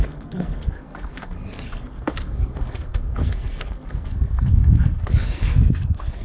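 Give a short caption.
Footsteps and shoe scuffs on bare sandstone rock during a walk, with irregular low rumbling buffets on the microphone.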